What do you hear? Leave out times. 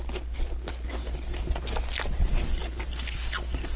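Close-miked eating of a Big Mac: bites into the soft sesame bun and lettuce.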